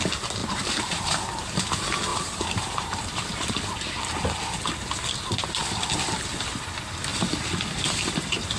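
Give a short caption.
Vultures feeding at a buffalo carcass: scattered clicks and knocks of bills pecking and tearing at meat and bone.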